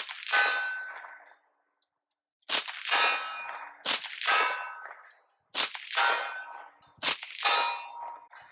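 Five rifle shots from an AR-15 chambered in 7.62x39, firing steel-case ammunition, spaced one and a half to two and a half seconds apart. Each shot is followed about half a second later by a metallic clang that rings out for about a second, typical of a bullet striking a steel target. All five rounds go off with the enhanced firing pin, with no light primer strike.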